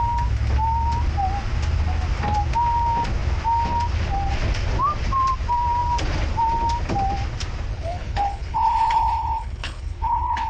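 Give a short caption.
A person whistling a slow tune: a run of clear held notes stepping up and down, the opening phrase coming round again. The delivery truck's engine and road rumble run low underneath.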